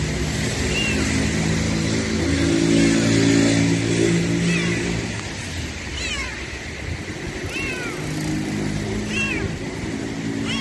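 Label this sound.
kitten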